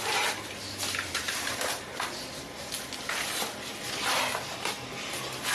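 Cardboard mat box being opened by hand: irregular rustling and scraping as the lid flap slides and lifts, with a sharp click a little after one and a half seconds in.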